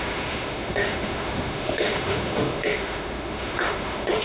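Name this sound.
spatula in wok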